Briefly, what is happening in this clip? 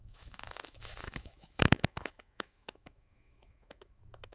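Saba HiFi TG 674 reel-to-reel tape recorder playing a tape through a quiet gap, with scattered clicks and crackles.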